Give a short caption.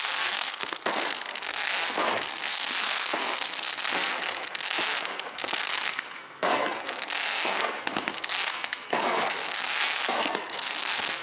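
Fireworks display going off in quick succession: a dense, near-continuous run of bangs and crackles, easing off briefly a few times before picking up again.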